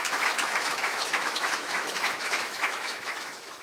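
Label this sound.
audience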